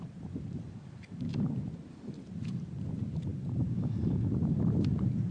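Wind buffeting the microphone in a low rumble, with a few faint crunches of snow being packed by hand into a gutted rabbit's body cavity.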